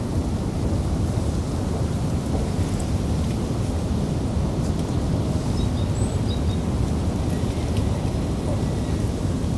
Plas Bodfa, Ynys Mon, Cymru - Sounds from Plas Bodfa garden.
Three recordings taken at Plas Bodfa. The first two are recorded in the front garden and are of birds and the wind in the bushes, the sea ( and possibly traffic ) in the backround; the third is recorded in the kitchen garden.
Tascam DR 05X, edited in Audacity.